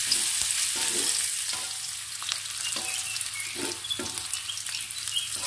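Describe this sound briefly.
Shallots and garlic frying in oil in a wok, a steady sizzle, with a metal spatula scraping and tapping the pan as it stirs.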